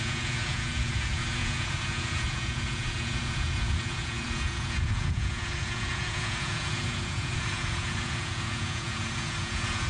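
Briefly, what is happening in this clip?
Wind buffeting the microphone: a steady low rumble, with a faint steady hum underneath.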